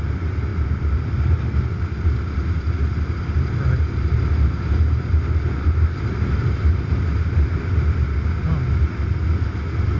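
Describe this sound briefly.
Motorcycle riding at steady road speed: a continuous engine drone mixed with heavy wind rumble on the bike-mounted microphone.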